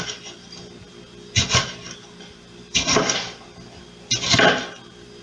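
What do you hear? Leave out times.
Kitchen knife slicing a tomato into rounds on a plastic cutting board.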